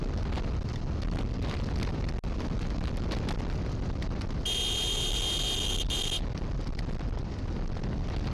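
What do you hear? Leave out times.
Heavy wind rush on the microphone over a sport motorcycle's engine, riding at about 50–70 km/h. The horn sounds several times.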